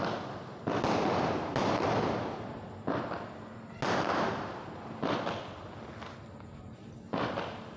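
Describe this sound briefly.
Aerial fireworks exploding.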